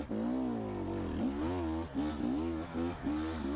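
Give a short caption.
Two-stroke enduro dirt bike engine with the throttle worked hard on a steep trail climb.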